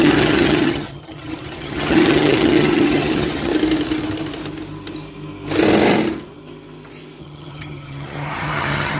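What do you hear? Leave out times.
Industrial carpet binding machine running, stitching binding tape onto the edge of a sisal rug.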